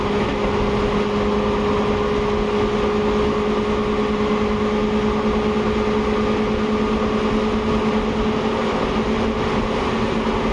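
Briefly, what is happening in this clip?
Seibu 2000 series field-chopper electric train running, its traction motors giving a steady whine that rises slowly in pitch as the train gathers speed, over continuous rail and running noise.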